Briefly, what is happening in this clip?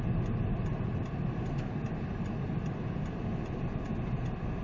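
Peugeot 207 CC's engine and road noise heard from inside the cabin.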